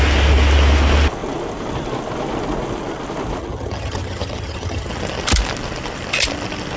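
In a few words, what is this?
rain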